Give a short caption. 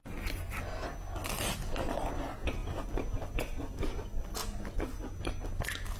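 Close-up biting and chewing of a flaky, sesame-topped pastry, the crisp crust crackling in many short, irregular crunches.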